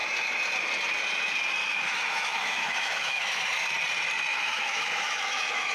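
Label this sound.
model train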